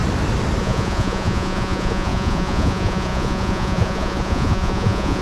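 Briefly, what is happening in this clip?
Ohiopyle Main Falls on the Youghiogheny River: heavy whitewater pouring over the falls and through the rapids, a loud, steady rush of water that doesn't let up.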